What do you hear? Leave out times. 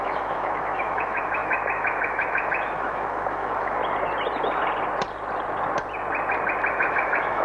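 Steady rush of a flowing river.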